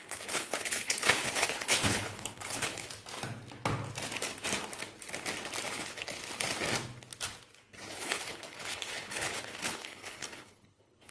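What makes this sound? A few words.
plastic packet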